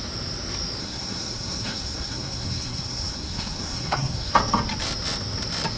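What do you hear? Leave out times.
Steady high-pitched trilling of crickets throughout.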